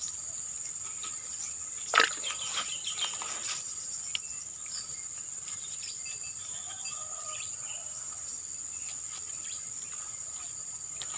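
Steady high-pitched trilling of insects, with faint bird chirps. A sharp knock comes about two and a half seconds in, and a few smaller clicks follow.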